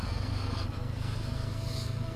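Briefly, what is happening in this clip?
2019 Honda CB500X's 471 cc parallel-twin engine running steadily at low revs.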